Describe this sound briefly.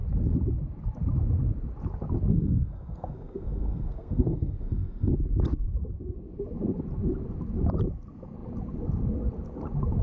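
Muffled rumble of water moving around a camera held underwater, rising and falling in surges, with a couple of sharp clicks.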